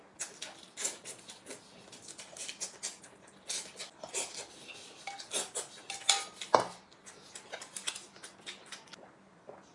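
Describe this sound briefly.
Eating at the table: chopsticks clicking and scraping against a metal bowl, with scattered bursts of chewing and slurping.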